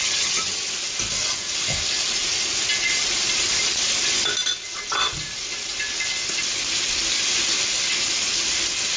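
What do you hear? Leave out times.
Tomato and egg stir-fry sizzling in a frying pan, with a spatula stirring through it and knocking or scraping against the pan now and then.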